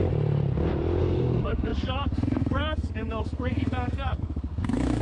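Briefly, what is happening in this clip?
Honda TRX700XX sport quad's single-cylinder engine idling steadily.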